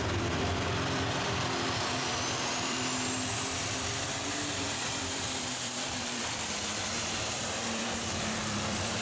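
Super stock pulling tractor's engine at full power, hauling a weight-transfer sled down the track; loud and steady, with a high whine that rises about two seconds in and then holds.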